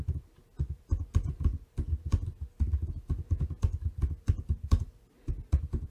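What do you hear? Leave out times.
Typing on a computer keyboard: runs of rapid keystrokes broken by short pauses.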